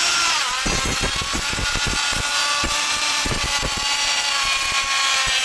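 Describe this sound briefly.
Handheld electric wood router running, its motor whine sagging and recovering in pitch as the bit cuts a profile along the wooden door frame.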